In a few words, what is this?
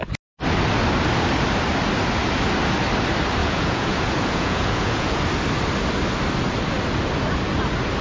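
waterfall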